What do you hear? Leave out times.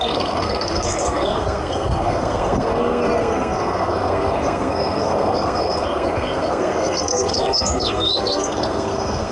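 Dunnock singing.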